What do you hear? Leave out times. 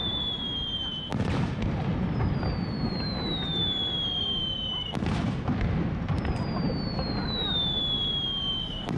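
Aerial firework shells fired one at a time.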